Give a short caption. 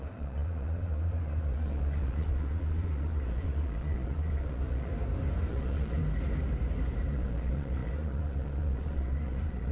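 Tram running along its line, heard from on board.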